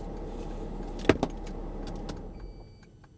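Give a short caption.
Steady low hum inside the cabin of a Mercedes-Benz GL-Class standing with its engine idling.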